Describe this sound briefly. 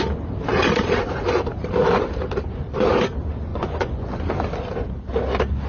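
Small metal camping cookware being handled and set out on a ground mat: irregular clinks, knocks and rustling, over a low steady rumble.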